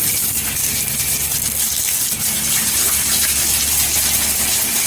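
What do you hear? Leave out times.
Garden hose spraying water onto a horse's legs and splashing on wet concrete: a steady hiss of running water.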